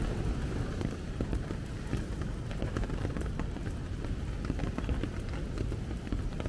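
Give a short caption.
Heavy rain falling steadily.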